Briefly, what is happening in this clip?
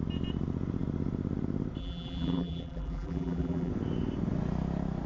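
Motorcycle engine running while riding on the road, with wind rush on the microphone.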